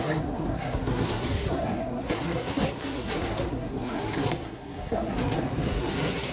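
Rumble and rushing noise of a Huss Top Spin ride in motion, heard from on board as the gondola swings and flips, with a steady hum that drops in and out.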